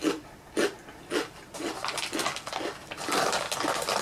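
A mouth chewing crisp potato chips close to the microphone: three crunches about half a second apart. Then the crinkling of a foil chip bag as a hand reaches into it, louder toward the end.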